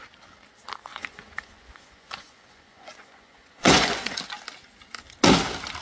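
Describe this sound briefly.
Wood being broken up for firewood.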